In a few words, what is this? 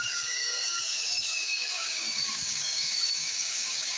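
circular saw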